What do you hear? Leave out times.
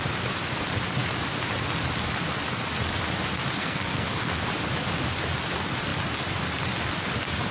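Steady rain mixed with a fireplace fire: an even hiss of rainfall with scattered sharp crackles.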